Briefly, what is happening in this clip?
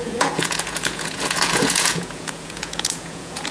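Clear plastic bags of nuts being picked up and handled, crinkling in irregular bursts with short quieter gaps between them.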